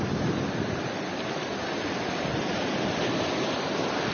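Black Sea storm surf breaking and washing up a shingle beach of flat shale stones, a steady rushing noise.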